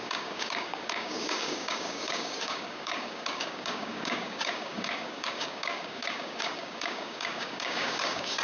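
Home-made solenoid engine running slowly on 120 V DC, ticking like a clock with light, even clicks about two to three times a second. Each click is the solenoid firing as the rocker closes its contact tab.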